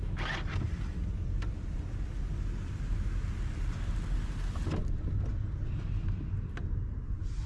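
Electric motors of a 2019 Mercedes GLS450's power-folding third-row seats running steadily as the seatbacks rise, ending with a sharp clunk about four and a half seconds in.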